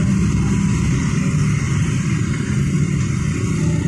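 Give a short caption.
Mixed road traffic moving off across the level crossing: many motorcycle engines running and pulling away, together with the heavier engines of a truck and cars, in a steady rumble.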